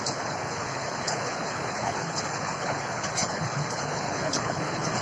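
Steady hiss of rain, with a handful of sharp clinks of metal spoons against plates; the loudest clink comes about three seconds in.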